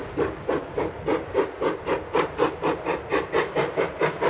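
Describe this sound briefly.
GWR 14xx-class 0-4-2 tank engine No. 1450 working a train, its exhaust chuffing in an even beat that quickens as it goes.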